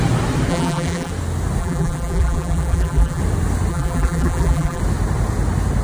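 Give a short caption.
Tour boat's engine running steadily, with water churning in its wake.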